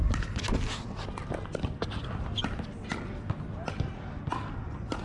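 A pickleball rally: about eight sharp hollow pops, spaced roughly half a second to a second apart, as paddles strike the plastic pickleball and it bounces on the hard court.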